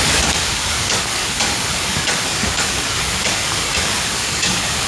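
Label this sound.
ticking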